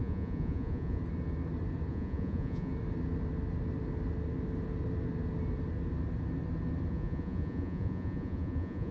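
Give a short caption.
Steady drone of a jet airliner's cabin in flight, heard from a window seat over the wing: engine and airflow noise, heaviest in the low end, with a few faint steady hums above it.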